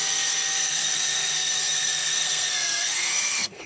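Power drill with a 7/64-inch bit running steadily, boring a pilot hole into a plastic spray-paint cap. Near the end its whine dips in pitch, then rises as the bit comes free, and it stops suddenly.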